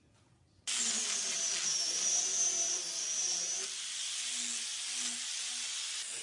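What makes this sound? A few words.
angle grinder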